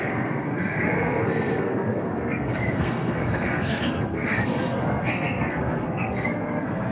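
Birds calling over and over in short calls, about one every half second to a second, over a steady background rush of outdoor noise.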